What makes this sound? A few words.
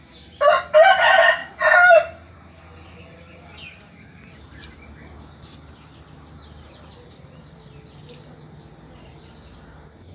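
rooster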